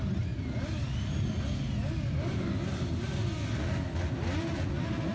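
Many motorcycle engines running together, with overlapping revs rising and falling as the bikes pull away in a group.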